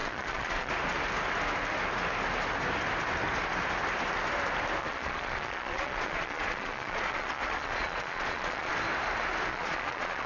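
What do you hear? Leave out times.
Concert audience applauding steadily.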